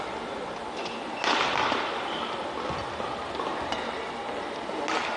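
Badminton rally: sharp cracks of racket strings striking the shuttlecock, the loudest about one and a half seconds in and another near the end, with short squeaks of court shoes between, over a steady hall hum.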